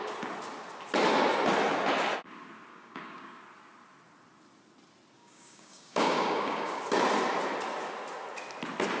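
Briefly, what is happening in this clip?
Tennis ball struck by a racket and bouncing on an indoor court, each sharp pock ringing out in the hall's long reverberation.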